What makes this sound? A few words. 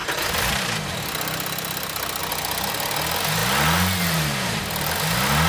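diesel engine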